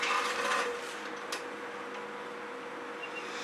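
A click, then faint scraping as a flat swipe tool is drawn over wet acrylic paint on a canvas, dying away after about a second and a half, with a faint steady hum underneath.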